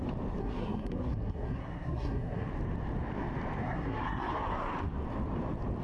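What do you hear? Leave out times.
Steady, loud wind rumble buffeting a chest-mounted action camera's microphone as a bicycle is ridden along a paved road.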